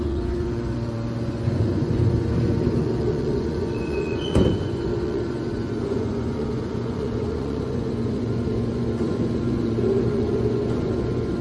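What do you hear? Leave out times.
Hydraulic scrap-metal baler's power unit, an electric motor driving a hydraulic pump, running with a steady hum.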